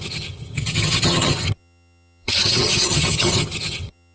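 Marker scribbling across a drawing surface, a scratchy rubbing sound in two stretches with a short silence between, stopping shortly before the end.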